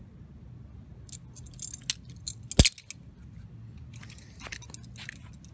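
Metal clicks and clinks of balisong (butterfly) knife handles and blades being swung folded and open, with one loud knock about two and a half seconds in.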